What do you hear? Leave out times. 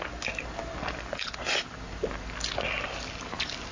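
A person eating.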